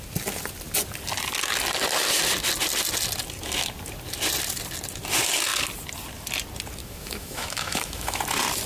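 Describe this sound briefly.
Cats chewing dry kibble: crunching in short, irregular bursts.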